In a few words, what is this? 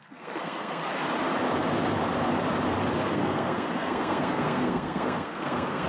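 water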